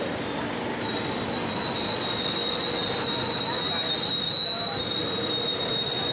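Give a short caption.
Busy street ambience of traffic and passers-by.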